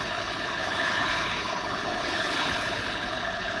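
Steady low background hum inside a car cabin, even throughout with no distinct events.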